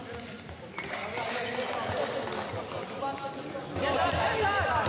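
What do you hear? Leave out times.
Futsal ball being kicked and bouncing on a wooden sports-hall floor during play, with sharp knocks scattered through, mixed with players' voices calling out.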